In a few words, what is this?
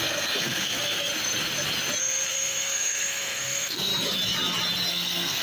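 angle grinder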